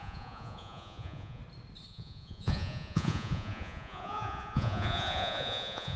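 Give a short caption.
Indoor volleyball play in a large sports hall: sharp ball hits and players' shouts ring around the room.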